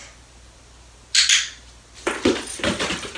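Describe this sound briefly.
A dog sniffing at the floor and moving about.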